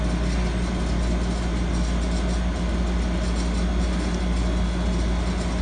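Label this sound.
mechanical hum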